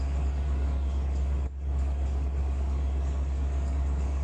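Diesel-hauled Metra bilevel commuter train standing at the platform: a loud, steady low rumble that dips briefly a little under two seconds in.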